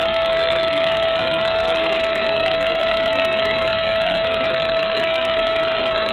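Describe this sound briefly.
Electric motor of an RC foam F-18 jet on a 4S battery running near full power, heard from a camera mounted on the plane.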